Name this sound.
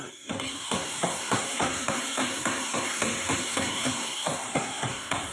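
hammer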